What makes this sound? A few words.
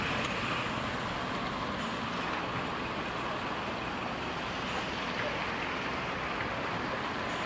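excavator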